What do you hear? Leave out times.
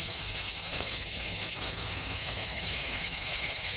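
A steady, high-pitched chorus of summer insects, unbroken throughout.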